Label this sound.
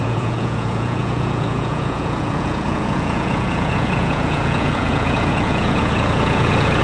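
truck engine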